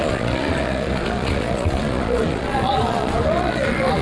Rome, Trastevere district, San Cosimato square - soccer leisure time
a few teenagers kicking a soccer ball, which slams against metal vegetable stalls. two guys behind me talking about another guy doing bmx tricks on the square. many people relaxing and talking on the square.
Rome, Italy, 31 August 2014, ~17:00